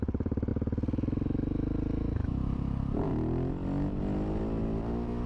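Husqvarna 701 Supermoto's single-cylinder engine pulling away hard. Its low, pulsing revs climb steadily, dip sharply about two seconds in as it shifts up, then climb again. It is very loud through a Wings exhaust with no baffle, which the owner blames on that and the open airbox, and he thinks the exhaust packing is dead.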